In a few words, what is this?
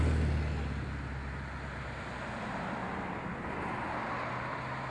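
car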